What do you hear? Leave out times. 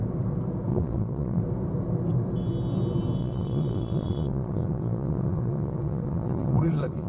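Steady road and engine noise heard inside a moving car's cabin.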